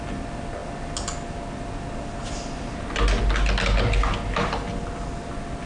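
Typing on a computer keyboard: a few faint keystrokes about half a second in, then a quick burst of keystrokes from about two and a half seconds in to nearly five.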